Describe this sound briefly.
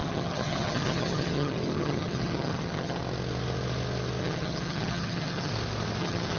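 A Douglas DC-3's two Pratt & Whitney radial engines running steadily on the ground, an even propeller drone whose pitch shifts slightly now and then.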